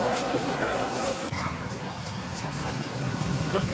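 Men's voices talking. After a cut about one and a half seconds in, a steady low hum of idling motorcycle engines runs under street voices.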